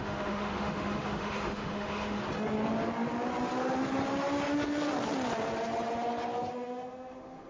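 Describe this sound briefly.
Honda S2000 F20C engines with cold-air intakes and single exhausts. They run at a steady drone.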